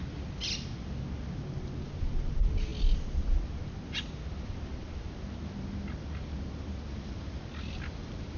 Jardín Botánico, Montevideo, Uruguay - unos papagayos salvajes gritan
wild green parrots screaming
26 March, 16:30